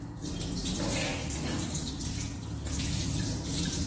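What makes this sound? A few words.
running water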